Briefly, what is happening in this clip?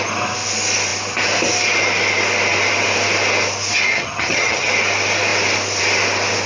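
Philips PowerPro Compact FC9352 1900-watt bagless canister vacuum cleaner running steadily at its minimum power setting while its small nozzle is worked over sofa upholstery. The suction sound dips briefly several times as the nozzle presses onto the fabric.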